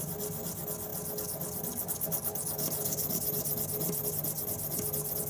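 Steel knife blade pushed back and forth over the coarse side of a soaked whetstone: a continuous scraping of many quick strokes, grinding the nicks out of the edge.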